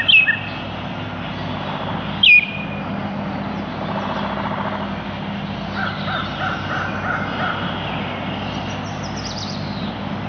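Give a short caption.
A bird chirping in short runs of quick, high notes that drop in pitch.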